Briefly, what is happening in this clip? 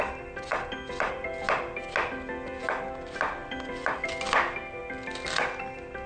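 Chef's knife chopping zucchini and red bell pepper on a wooden cutting board.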